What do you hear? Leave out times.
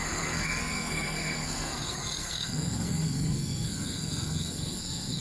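Crickets and other insects trilling steadily.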